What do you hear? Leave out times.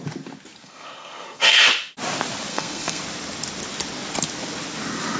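Three sharp puffs of breath blown onto hot, freshly angle-ground flashlight pieces to cool them.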